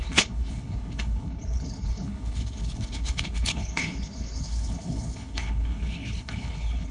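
A kitchen knife cutting through a set jelly fruit cake and lifting a slice off the plate. The blade makes scattered light clicks and taps, with a cluster of them near the middle.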